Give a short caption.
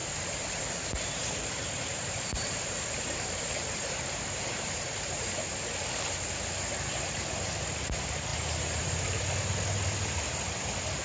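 Insects give a steady high-pitched drone over the soft hiss of a babbling brook.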